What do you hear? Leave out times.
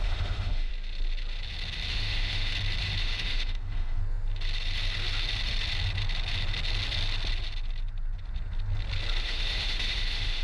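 Saturn Ion Redline's supercharged 2.0-litre four-cylinder pulling hard through an autocross run, heard from outside the driver's door with heavy wind rush. A bright hiss swells and drops away several times as the car accelerates and brakes between cones.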